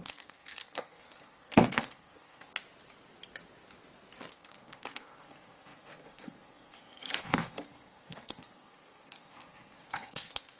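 Irregular clicks and knocks as hard salt-soap bars and their mould are handled on a countertop, with a few louder knocks spread among the lighter clicks.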